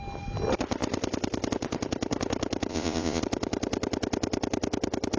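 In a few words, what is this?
paintball marker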